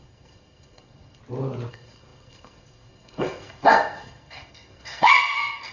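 Small poodles barking for treats: a couple of short, sharp barks a little past halfway, then a louder, drawn-out yelp near the end.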